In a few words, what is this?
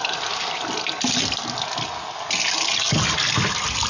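sink tap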